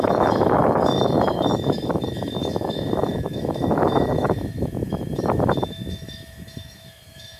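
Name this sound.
wind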